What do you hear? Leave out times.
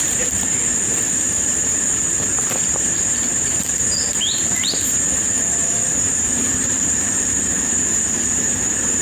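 Steady high-pitched drone of insects, a chorus of crickets.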